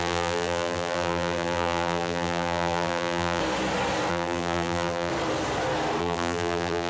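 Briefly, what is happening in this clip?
Dirt-track Super Late Model race cars' V8 engines running hard around the oval, several engines overlapping, their pitch rising and falling as cars pass and come off the corners.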